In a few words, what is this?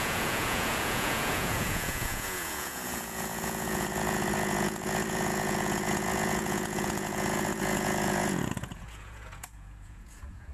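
chainsaw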